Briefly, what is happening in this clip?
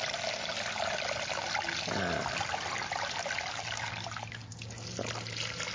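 Water showering from a plastic sprinkler rose onto wet soil and into two plant pots as they fill, a steady splashing patter.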